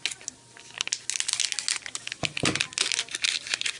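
Plastic film wrapper of a Glico Caplico Mini cone snack crinkling and crackling as it is handled and torn open at the end. The crackling is densest and loudest about two and a half to three and a half seconds in, with a soft bump among it.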